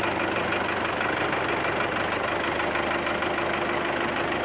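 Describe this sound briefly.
A small engine runs steadily with a constant hum.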